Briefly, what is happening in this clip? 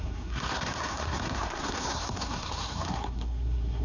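Car engine running low and slow while the tyres roll over and crush objects, giving clusters of sharp cracking and crunching.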